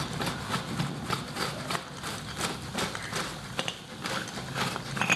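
Screw-on bottom cup of an aluminium oil catch can being unscrewed by hand: a quick regular run of small metallic clicks, about four a second.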